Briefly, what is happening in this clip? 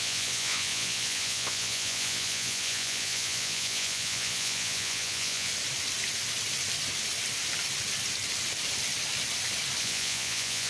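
Heavy wind-driven rain pouring down steadily in a severe storm, with runoff spilling off a roof edge.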